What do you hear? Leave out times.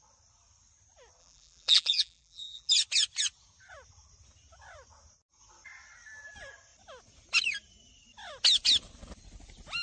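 Caged parakeets giving repeated short, shrill screeches, often in quick pairs.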